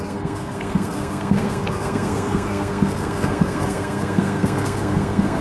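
Marker pen writing on a whiteboard: a faint run of short strokes as a phrase is written out.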